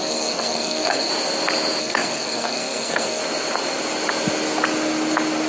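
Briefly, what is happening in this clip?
Crickets trilling in one steady high-pitched drone.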